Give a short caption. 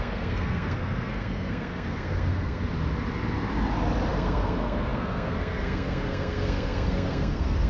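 Ride noise from a bicycle in city traffic, dominated by a steady low rumble, with passing vehicles.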